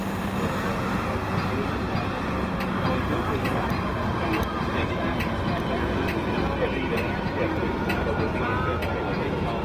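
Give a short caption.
Steady running rumble of a Metra commuter train, heard from inside its cab car as it rolls along the track, with indistinct voices of people talking over it.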